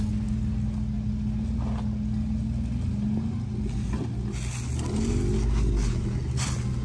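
Jeep Wrangler JK engine running at low crawling speed as it climbs through deep ruts, its note rising briefly about four and a half seconds in as it is given more throttle. A couple of short crunching noises come around four and a half and six and a half seconds in.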